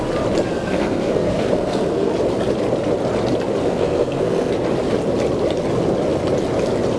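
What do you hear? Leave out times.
Steady splashing and bubbling of circulating, aerated water in tanks of live seafood.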